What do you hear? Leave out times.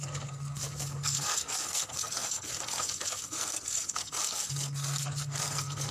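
Lumps of wood charcoal clinking and scraping against each other, with a plastic bag crinkling, as charcoal is scooped by hand into small bags.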